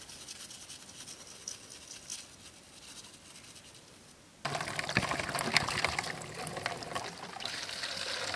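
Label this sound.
water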